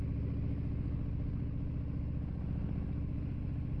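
Harley-Davidson V-twin engine running steadily as the motorcycle cruises at low speed, a low, rapid, even exhaust pulse.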